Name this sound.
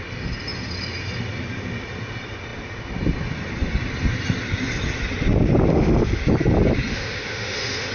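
passenger train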